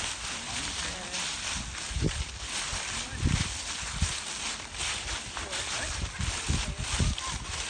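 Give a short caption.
Footsteps of several people walking through dry fallen leaves, a continuous run of short, crisp rustles.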